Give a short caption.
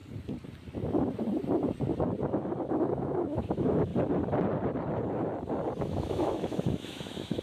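Wind buffeting the microphone in loud, uneven gusts, with waves washing on the beach beneath it.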